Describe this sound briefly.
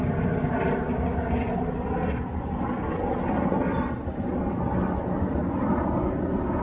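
Steady drone of a passing engine.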